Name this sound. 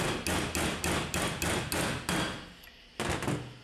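hammer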